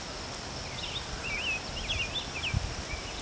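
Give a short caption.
Open-field ambience: small birds chirping on and off.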